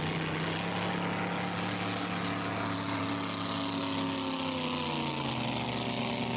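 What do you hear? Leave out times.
Grand Prix hydroplane's racing engine running at full speed as the boat passes close by.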